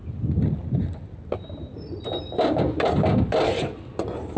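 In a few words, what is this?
spoon scraping pan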